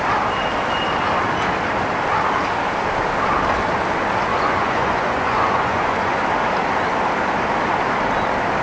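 Steady rushing background noise with no distinct calls or knocks, holding at an even level.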